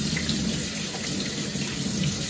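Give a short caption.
Kitchen faucet running steadily into the sink.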